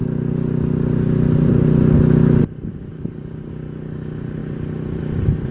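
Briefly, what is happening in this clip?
Diesel freight locomotive engines running, a steady droning hum that grows louder as the train approaches.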